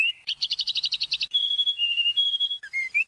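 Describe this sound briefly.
A songbird sings a varied run of chirps, a fast trill and whistled notes.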